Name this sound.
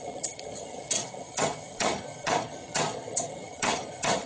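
hammer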